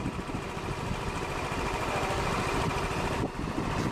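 Small motorbike engine running as the bike rides slowly along, getting a little louder towards the middle, with a brief dip about three and a half seconds in.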